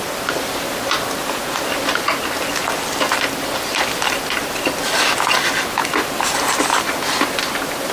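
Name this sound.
chopsticks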